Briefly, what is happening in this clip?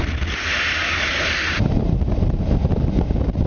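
Loud, steady rushing noise of military transport aircraft cabins and wind during parachute jumps, changing abruptly at each cut between shots.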